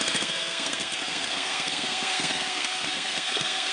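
Electric hand mixer running at a steady high speed with a constant motor whine, its beaters whipping eggs as sugar is gradually added, beating toward a stiff, shiny batter.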